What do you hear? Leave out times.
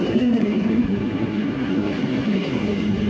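Plan U diesel-electric multiple unit approaching and running past at close range, its engine and wheels growing steadily louder, with wheel squeal and rail clatter.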